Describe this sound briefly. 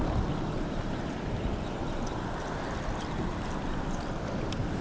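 Wind on the microphone over the steady wash of the sea.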